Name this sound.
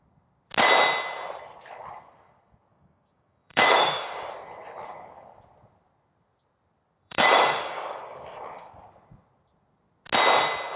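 revolver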